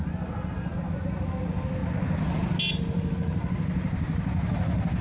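Motorcycle engines running, growing louder as the bikes come closer, with a brief horn toot about two and a half seconds in.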